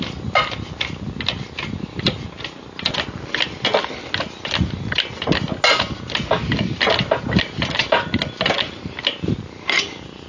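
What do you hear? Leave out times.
Irregular metallic clicks and clanks from a 20-ton hydraulic shop press and its bottle jack being handled, with a few sharper knocks standing out among lighter ticks.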